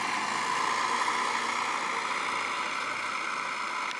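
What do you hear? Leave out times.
Car engine fitted in a scooter running as the scooter rides off, its pitch rising slowly as it gathers speed.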